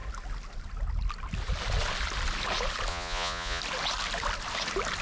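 A shallow river flowing, as an even wash of water noise with an uneven low rumble under it and a few faint ticks.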